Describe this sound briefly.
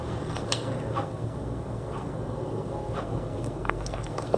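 A metal spoon clicking and scraping against a china bowl and cake tins as runny icing is spooned over cakes; faint, with a few sharper clicks.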